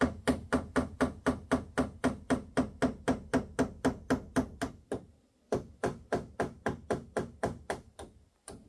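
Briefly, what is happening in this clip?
Claw hammer driving roofing nails through corrugated fibre-cement roof sheets into the timber frame.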